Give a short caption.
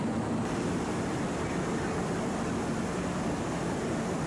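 Steady low drone and hum of a Kintetsu 2013 series electric train standing at a station platform, its onboard equipment running.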